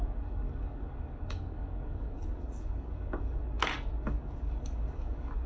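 Eating at a table: chewing of crisp romaine salad with scattered small clicks of forks and containers, and one louder sharp click about three and a half seconds in, over a low steady hum.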